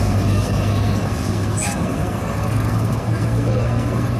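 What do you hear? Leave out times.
City bus engine running with a steady low hum amid street traffic.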